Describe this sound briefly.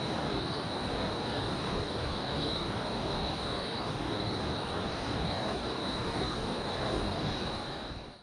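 Steady rushing noise of water pouring over a river weir, mixed with wind on the microphone.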